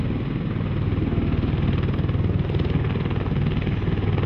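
Bell Boeing V-22 Osprey tiltrotor flying with its nacelles up in helicopter mode, its two proprotors and turboshaft engines running loud and steady with a rapid, even beating.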